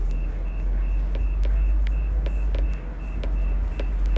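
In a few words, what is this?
insect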